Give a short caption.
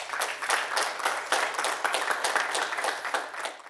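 Audience applauding with many hands clapping.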